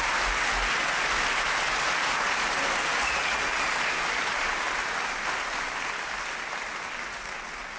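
Large audience applauding, a dense steady clapping that fades out gradually over the last four seconds or so.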